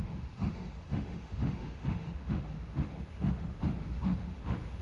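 Steam locomotive working hard, its exhaust beating in a regular chuff about twice a second and quickening slightly, with a hiss of steam behind it.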